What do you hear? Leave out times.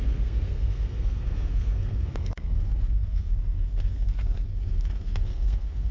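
Car cabin road noise while driving on a snow-covered motorway: a steady low rumble.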